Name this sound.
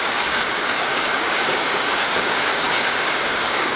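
rain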